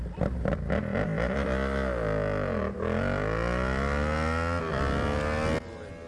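Sport motorcycle engines accelerating hard from a standing start in a drag race, Yamaha MT-07 and BMW S1000RR side by side. The revs climb steeply, drop sharply about three seconds in and again about five seconds in as gears change, then climb again. The sound turns suddenly quieter just under a second before the end.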